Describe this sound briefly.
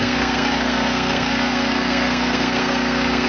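A motor running steadily at constant speed, a continuous even hum.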